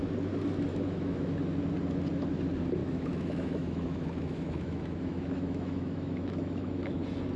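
Steady hum of a boat motor running under the fight, with one short click about three seconds in.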